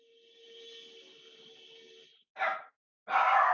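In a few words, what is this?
human voice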